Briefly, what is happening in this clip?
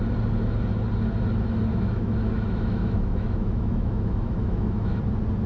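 Steady in-cab drone of a 2000 Ford F350's 7.3L Power Stroke V8 turbo diesel cruising at highway speed, mixed with tyre and road noise.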